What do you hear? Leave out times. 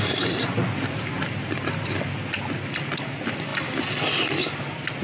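Close-up eating sounds: crisp bites and chewing of juicy star fruit and raw green chillies, with irregular clicks and short crunchy bursts.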